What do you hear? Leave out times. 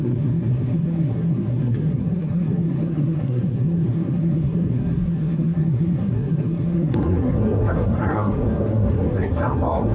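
Steady cabin noise inside a Boeing 777-200 in flight: an even, low rumble of jet engines and airflow heard from a window seat over the wing.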